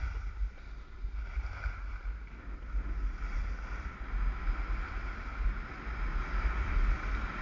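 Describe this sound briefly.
Wind buffeting the microphone while sliding downhill on snow, with a steady hiss of snow passing under the rider.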